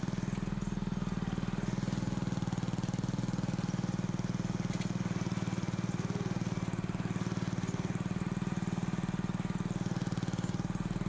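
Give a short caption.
Homemade garden tractor's 6.5 hp small engine running hard while the tractor pushes wet snow with a front blade.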